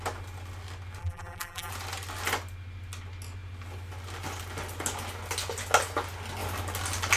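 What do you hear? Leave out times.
Small hard-plastic toy accessories (bats, hockey stick, golf club) clicking and rattling as they are pulled from their packaging and set down on a tabletop, in irregular clusters, with a steady low hum underneath.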